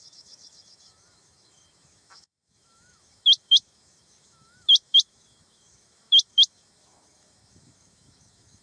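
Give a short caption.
Rain quail calling.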